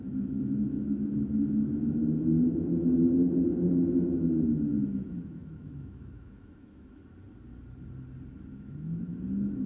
gorod Vorkuta, République des Komis, Russie - howling wind
Mid-side stereo recording of an howling polar wind in Vorkuta.